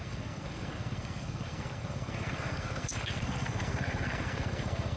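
Low, steady rumble of an idling motor engine made of rapid even pulses, with one sharp click about three seconds in.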